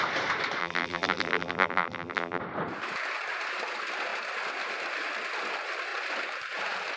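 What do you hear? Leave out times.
Hail and rain pelting down in a dense, steady patter.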